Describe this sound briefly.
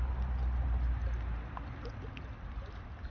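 Small lake waves lapping and splashing against shoreline rocks, with many little trickling ticks.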